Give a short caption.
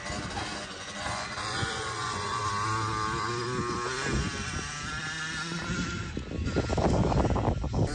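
Small two-stroke dirt bike engine, a Yamaha DT 50, buzzing as it is ridden, its pitch rising and falling with throttle and gear changes.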